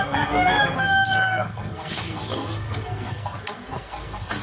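A rooster crows, one call of about two seconds, and a second crow begins near the end, with a few light clicks between.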